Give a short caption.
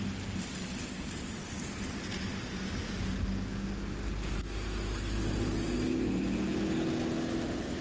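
Bus engines running as a single-decker and a double-decker move past.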